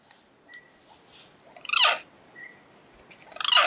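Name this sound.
monkey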